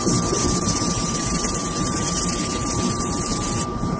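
Dry sandpaper rubbing over a plastic headlight lens by hand, a steady scratchy rasp of fine-grit (800) paper smoothing the yellowed, oxidised surface. It stops just before the end as the sanding disc is lifted off the lens.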